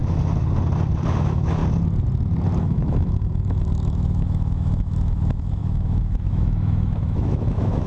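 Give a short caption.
Touring motorcycle engine running at road speed.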